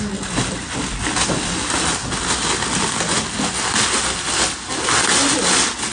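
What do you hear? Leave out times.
Thin plastic wrapping bag rustling and crinkling as it is handled and opened to take out a handbag.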